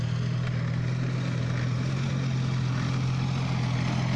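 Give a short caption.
T-55 tank's V12 diesel engine running with a steady low drone as the tank drives across the track.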